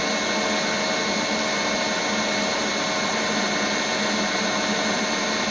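Spindle motor of a Birmingham vertical milling machine, driven by a Fuji Frenic VFD, running steadily at a set speed with a constant hum and a thin high whine.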